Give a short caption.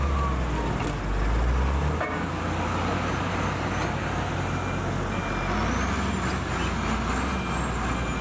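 Heavy diesel engines of road-building machinery (motor grader and road roller) running under load.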